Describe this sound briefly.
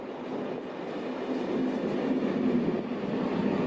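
CFL Serie 2000 electric multiple unit running on the rails.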